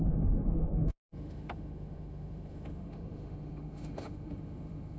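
Car cabin noise recorded by a dash cam. First the loud, steady rumble of engine and road noise while driving, which cuts off abruptly about a second in. Then a quieter, steady hum of a car idling, with a few faint clicks.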